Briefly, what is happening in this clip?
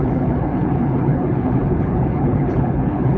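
Steady airliner cabin noise in flight: engine and airflow noise heard from inside the passenger cabin, an even rushing with a low hum underneath.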